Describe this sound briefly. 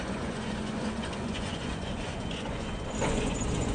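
Street traffic: a minibus and cars driving past on an asphalt road, engines and tyres swelling and fading as each vehicle passes.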